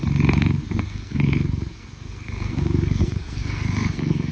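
Blue British Shorthair cat purring, a quiet low rumble that swells and fades in waves about once a second with its breathing.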